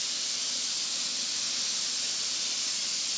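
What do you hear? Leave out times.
Compressed-air paint spray gun spraying epoxy primer: two short trigger bursts.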